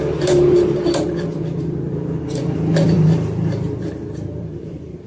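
Light metal clicks and ticks of a long screwdriver working the faceplate screws on the head of a Baoyu single-needle industrial sewing machine, coming unevenly every half second or so, over a low steady hum.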